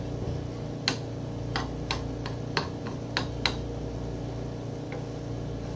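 A metal spoon clicking lightly against a frying pan: about seven sharp, irregular clicks starting about a second in, then one more near the end, over a steady low hum.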